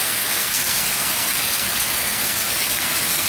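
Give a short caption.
Heavy downpour.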